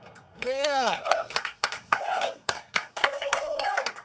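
A small group of people clapping and whooping "woo!": two loud whoops about half a second in, then scattered claps and more shouts.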